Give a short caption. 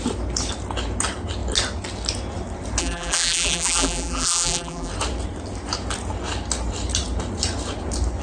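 Eating sounds of someone eating rice by hand: fingers working rice on a plate, and chewing and biting.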